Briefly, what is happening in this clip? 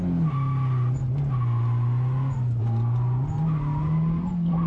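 Nissan 240SX's turbocharged SR20DET four-cylinder engine rising and falling in revs while the tyres squeal in a drift. The squeal comes in short spells.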